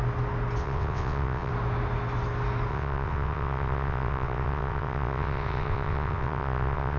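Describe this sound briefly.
Steady low background hum with a thin constant tone above it and an even noise haze.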